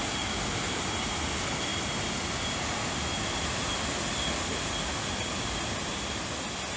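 Waterfall rushing: a steady, even noise of falling water on rock, growing slightly fainter near the end.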